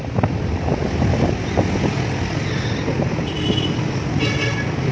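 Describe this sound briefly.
Wind buffeting the microphone and road noise from a moving Yamaha NMAX scooter, with the scooter's engine and surrounding car traffic underneath.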